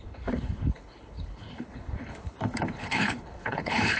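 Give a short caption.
Draw knife shaving a black locust peg blank clamped in a shave horse.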